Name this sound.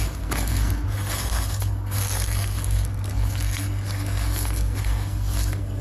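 bubble wrap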